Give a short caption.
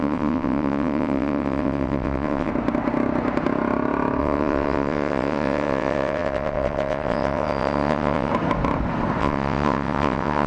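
The single-cylinder engine of a Bajaj Avenger 220 motorcycle running steadily at low speed in slow traffic, with a bus's engine close alongside.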